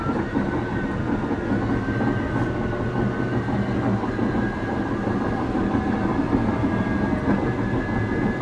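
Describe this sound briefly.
CAT D6 bulldozer working.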